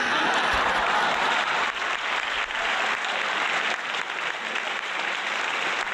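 Theatre audience applauding: loud, dense clapping that starts abruptly and keeps up steadily.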